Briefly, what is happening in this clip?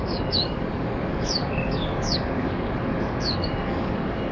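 Swinhoe's white-eyes calling: many short, thin, high chirps that slur downward, scattered through the whole stretch over steady low background noise.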